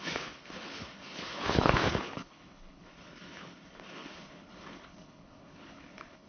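Rustling of a winter jacket and crunching of snow as a person shifts position on snow-covered ice. The loudest scrape comes about one and a half seconds in, and softer rustling follows.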